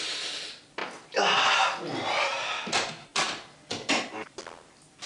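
A man breathes out loudly while stretching, with a breathy, falling vocal sound about a second in. A string of short sharp knocks and clicks follows as he moves about near the camera.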